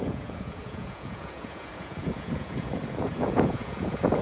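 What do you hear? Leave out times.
Isuzu Elf truck's engine idling steadily.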